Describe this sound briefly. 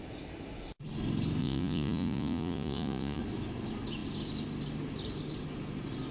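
Small birds chirping repeatedly in short high calls over a steady low rumble.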